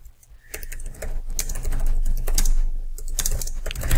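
Computer keyboard typing: a quick, uneven run of keystrokes that starts a little way in.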